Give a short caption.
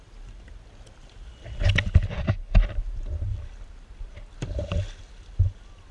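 Water splashing and slapping against plastic kayak hulls as a capsized whitewater kayaker pulls herself upright on another kayak's bow in a bow rescue.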